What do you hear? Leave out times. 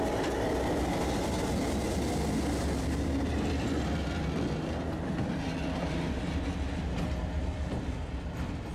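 Mohawk, Adirondack & Northern diesel locomotive 2455 passing close by at low speed, its engine running with a steady rumble and its wheels clattering over rail joints and switch points.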